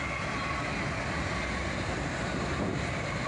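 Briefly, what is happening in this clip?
A Norfolk Southern freight train led by a GE ET44AC locomotive sounds its air horn as it approaches, in several long blasts and one short one.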